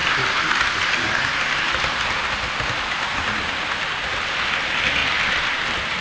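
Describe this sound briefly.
HO-scale model trains rolling on KATO Unitrack close to the microphone: a steady rushing noise of metal wheels on rail and small motors that swells and eases several times as the cars pass.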